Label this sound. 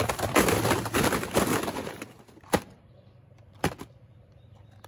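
cardboard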